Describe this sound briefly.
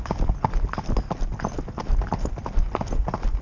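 Hoofbeats of a ridden horse on a sandy dirt trail, in a quick, steady rhythm.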